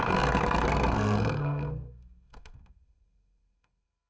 Sound effects > Objects / House appliances
Old cave door (opening side) XY - closing 1
Subject : Door sounds opening/closing Date YMD : 2025 04 22 Location : Gergueil France Hardware : Tascam FR-AV2 and a Rode NT5 microphone in a XY setup. Weather : Processing : Trimmed and Normalized in Audacity. Maybe with a fade in and out? Should be in the metadata if there is.
closing, Dare2025-06A, Door, FR-AV2, hinge, indoor, NT5, oneshot, Rode, Tascam, XY